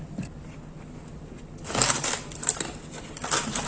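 Plastic packaging crinkling and rustling in short bursts as it is handled with rubber gloves, starting about two seconds in.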